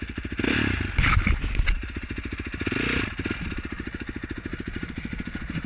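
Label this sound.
motorcycle engine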